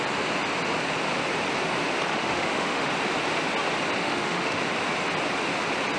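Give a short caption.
Small waterfall pouring over rock ledges into a creek pool.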